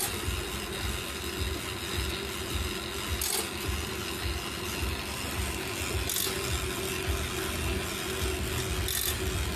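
A track bike spinning fast on aluminium free rollers makes a steady low rumble and whir from the drums and tyres. Four short sharp noises come through it, about three seconds apart.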